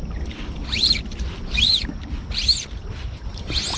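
A bird calling over and over, about once a second: short high notes that each rise and then fall, over the low rush of the creek's riffles.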